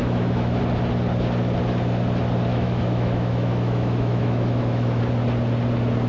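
Water taxi's inboard engine running steadily under way: a loud, even, low drone with a steady hiss over it.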